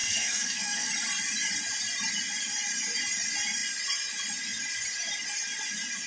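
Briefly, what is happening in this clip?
Steam and hot water blasting from the bottom blowdown valve of a small steam generator's boiler, which is being blown down to flush it clean.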